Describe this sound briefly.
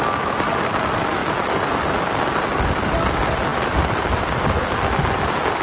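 Heavy rain pouring steadily onto open paved ground.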